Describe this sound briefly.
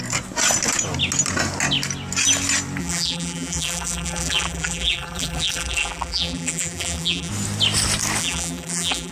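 Small birds chirping: many short, high calls one after another, over a low steady hum.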